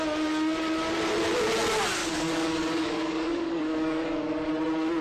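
Racing motorcycle engines at full throttle: one bike passes about two seconds in, its engine note dropping in pitch as it goes by, over a steady high engine drone.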